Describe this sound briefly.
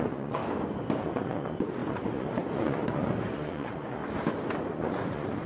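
Many fireworks and firecrackers going off all over at once: a dense, continuous crackle of pops and bangs.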